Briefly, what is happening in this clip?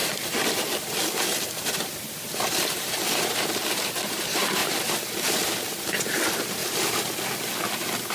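Hedgehog rummaging in loose wood-shavings bedding.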